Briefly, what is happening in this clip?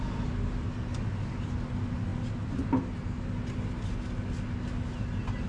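Steady low background rumble with a constant hum, broken by three short sharp knocks.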